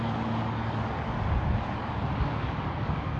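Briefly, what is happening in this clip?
Boeing 777-300ER's GE90-115B jet engines at taxi power, a steady whining roar.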